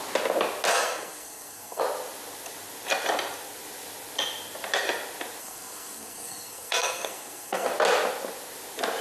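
A dog pushing and knocking the sliding pieces of a Trixie Move2Win puzzle toy: irregular knocks and short scrapes, roughly one every second.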